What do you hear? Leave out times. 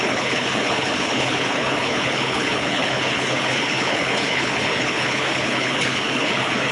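Steady roar of the gas burners and their blowers in a glassblowing hot shop: a constant noisy rush over a low, even hum.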